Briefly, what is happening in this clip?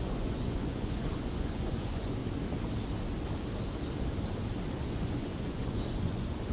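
Steady rush of water pouring through a dam spillway and churning in the tailwater below, with wind rumbling on the microphone.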